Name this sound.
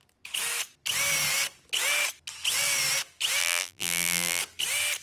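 drill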